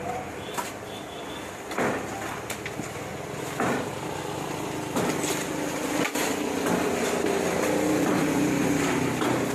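Sharp, irregular knocks, roughly one a second, over a steady hum that grows louder about halfway through.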